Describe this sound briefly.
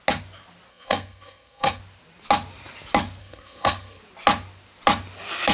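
A baguette used as a hammer, striking the head of a nail held upright on a wooden board: one light tap.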